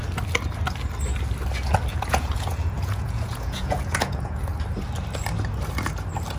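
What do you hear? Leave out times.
A pit bull-type dog chewing raw chicken leg quarters, bone and all: many short, irregular wet crunches and cracks.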